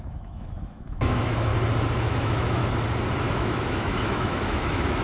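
Steady motor vehicle noise, a low engine hum under road noise, starting suddenly about half a second in.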